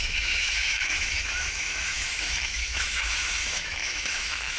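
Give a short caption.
Skis sliding and scraping over packed snow as the skier glides off a chairlift, with a steady low rumble of wind on the microphone.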